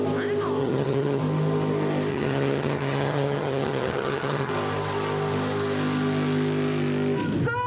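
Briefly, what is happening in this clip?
Lifted mud-bog trucks' engines revving hard and running at high revs, the pitch rising and falling with the throttle.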